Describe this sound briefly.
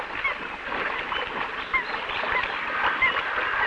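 Mute swan cygnets peeping.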